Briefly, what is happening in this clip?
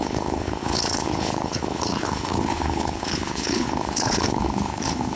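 Domestic cat purring: a steady rough rumble with occasional brief crackles.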